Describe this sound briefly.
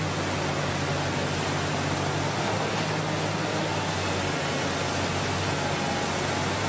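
Komatsu excavator's diesel engine running, a low hum that shifts a little as the machine works, under a loud, steady rushing noise.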